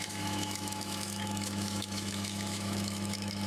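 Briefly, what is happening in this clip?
JEEVA mini three-roller sugarcane juice machine crushing a sugarcane stalk. Its 400-watt electric motor hums steadily while the stainless-steel rollers crush the cane with irregular cracking and crackling.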